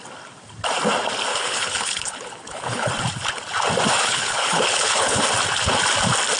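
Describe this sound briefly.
Open-water swimmer splashing through lake water.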